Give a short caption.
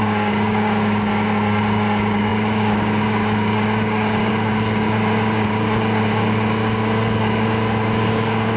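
Racing outboard motor of a small stock hydroplane running flat out at a steady, unchanging pitch, heard close up from on board.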